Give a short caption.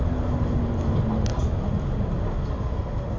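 Limousine bus driving, heard from inside: a steady, loud low engine and road rumble.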